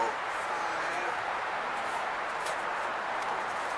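Steady outdoor background noise, a low even hiss, after the tail of a man's word at the start and a brief murmured sound about a second in.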